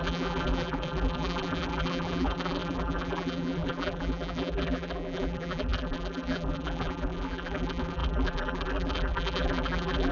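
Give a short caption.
Mountain bike riding over rough trail: wind rushing on the microphone with a constant rattle and clatter from the bike and tyres.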